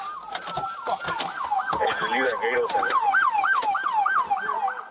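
Police car siren going from a slow wail into a fast yelp, about three sweeps a second, with a few sharp knocks over it.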